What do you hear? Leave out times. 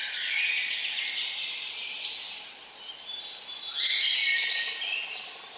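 Songbirds singing.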